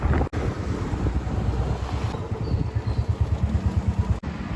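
Royal Enfield motorcycle running, heard from the rider's camera in short clips cut together. In the later stretch the engine ticks over with a quick, even pulse of about seven beats a second.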